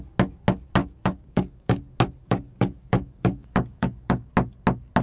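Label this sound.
adobe wall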